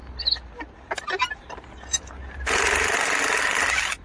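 A cordless impact wrench hammering on a suspension fastener for about a second and a half, starting two-thirds of the way in, after a few light clinks of tools being handled.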